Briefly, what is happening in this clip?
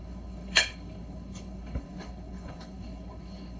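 Utensil and cookware clinking as food is dished from a saucepan onto a plate.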